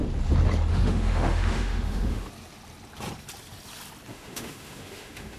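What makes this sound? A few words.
wind noise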